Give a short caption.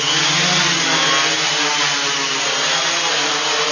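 MultiWii quadcopter's four brushless motors and propellers whirring steadily in flight.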